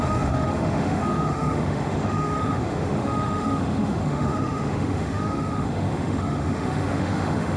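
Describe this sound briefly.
Heavy diesel earthmoving machinery running steadily.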